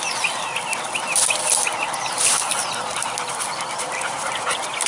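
Birds chirping outdoors in quick, short rising notes, several a second, with a few sharp clicks between them.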